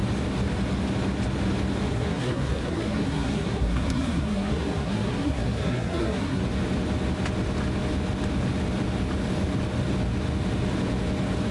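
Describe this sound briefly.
Cabin noise of an Embraer E170 airliner taxiing, its twin GE CF34 turbofan engines at low thrust, with a steady low hum under the rush.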